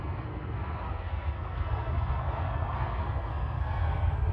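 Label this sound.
jet engine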